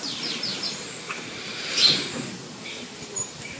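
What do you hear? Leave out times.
Small birds chirping in the barn.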